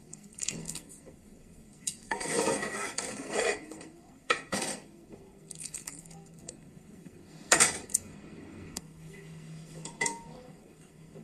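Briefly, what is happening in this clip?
Metal serving spoon scraping and clinking against the pot and serving bowl as potato-and-pea curry is ladled out.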